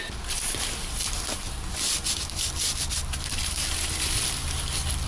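Hands working loose potting soil around a transplanted Swiss chard plant in a raised bed: scattered soft crackles and rustles of soil and leaves, over a low steady rumble.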